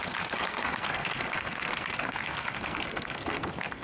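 Audience clapping and applauding, dense at first and thinning out near the end.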